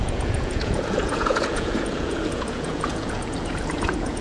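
Water of a small, shallow stream running and trickling steadily, with a low thump right at the start.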